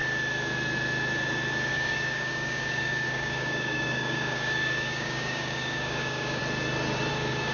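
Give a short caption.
Ryobi belt sander running on a timber board with finer sandpaper: a steady high motor whine over the hiss of the belt on the wood.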